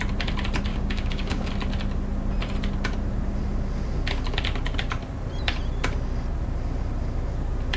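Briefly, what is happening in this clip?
Computer keyboard being typed on: scattered single key clicks and short runs of keystrokes.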